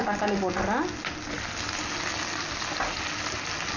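Shallots, garlic and dried red chillies sizzling in hot oil in a pan, a steady hiss. A voice speaks over it for about the first second, and there is one sharp tick a little over a second in.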